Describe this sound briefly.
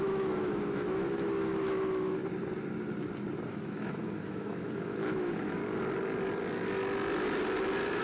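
Motorcycle engine running at high, steady revs while riding, its pitch wavering slightly as the throttle eases and opens.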